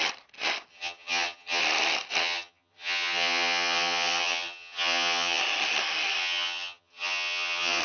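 Cordless hammer drill boring into concrete, first in quick short bursts and then in longer runs of a second or two with brief pauses. The bit is being tilted from the lip of a bolt hole to cut a notch.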